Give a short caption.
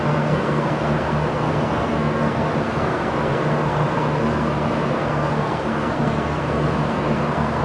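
Kmart box fan running.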